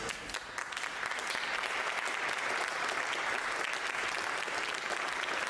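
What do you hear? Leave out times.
Audience applauding, a steady dense clapping.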